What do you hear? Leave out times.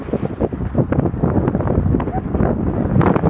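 Wind buffeting the phone's microphone.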